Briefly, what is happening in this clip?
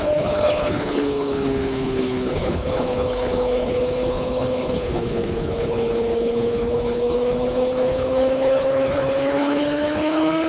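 Suzuki GSX-R1000 superbike's inline-four engine heard from on board at racing speed.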